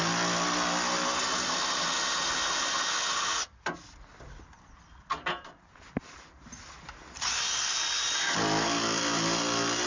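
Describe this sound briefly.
A cordless power tool driving a 15 mm socket, undoing the car's front subframe bolts.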